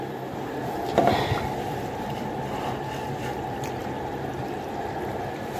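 A steady low hum and rushing noise, with a single short knock about a second in.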